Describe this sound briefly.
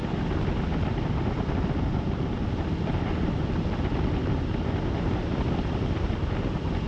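Helicopter in flight: steady, loud rotor and engine noise with wind over the microphone.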